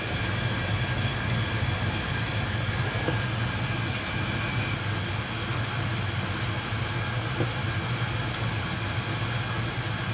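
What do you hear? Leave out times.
Steady low hum and hiss of kitchen equipment around a hot dorayaki griddle, with faint light clicks.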